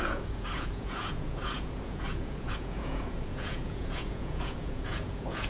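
Watercolour brush dabbing and stroking across textured watercolour paper, a faint run of short scratchy strokes at about two or three a second.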